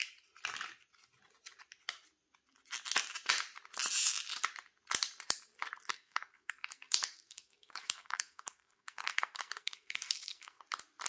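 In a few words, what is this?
candy wrapper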